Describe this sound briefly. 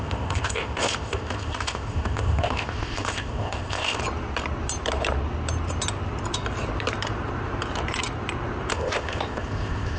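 Metal ladle clinking and scraping against clam shells and the cast iron Dutch oven as the broth is stirred and spooned over the clams.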